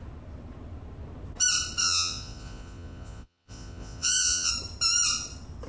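Dog whining in short, high-pitched cries that dip slightly in pitch: two about one and a half seconds in, then three more close together about four seconds in.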